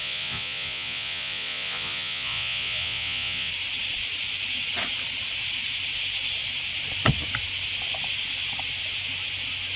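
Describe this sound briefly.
Steady high-pitched insect chorus.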